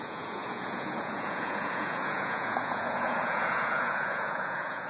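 A car passing on the road, its tyre and road noise swelling gradually to a peak about two-thirds of the way through and then fading away.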